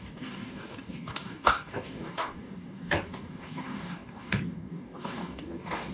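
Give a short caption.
Scattered knocks, clicks and clatters of Miele front-loading washing machines being handled by hand: laundry pushed into the drum, the door shut and the machine set up, over a faint steady hum.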